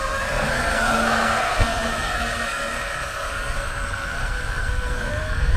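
Twin electric ducted-fan motors of a scratch-built RC Boeing 737 model whining as it makes a low pass, loudest about half a second in and then fading as it flies away.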